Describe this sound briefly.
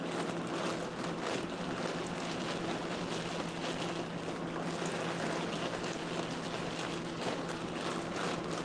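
Lab fans running with a steady hum, over which a plastic grain spawn bag crinkles and the grain inside crunches and rustles as a colonized king trumpet spawn block is kneaded by hand and broken back into single kernels.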